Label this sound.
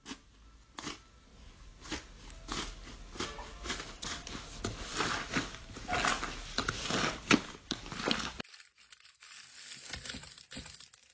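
slime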